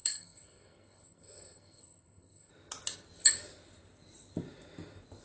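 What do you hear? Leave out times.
Metal fork clinking against a small glass.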